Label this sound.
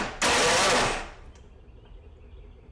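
starter motor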